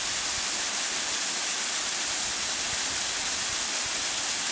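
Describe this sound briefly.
Small waterfall cascading down a steep rock face: a steady, unbroken rush of water, mostly hiss with little low rumble.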